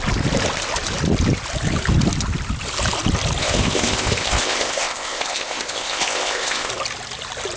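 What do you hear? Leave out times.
Water rushing and splashing along the hull of a MacGregor 26 sailboat under way, a steady hiss.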